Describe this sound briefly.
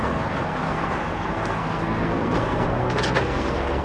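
Diesel truck engines running steadily, a low hum.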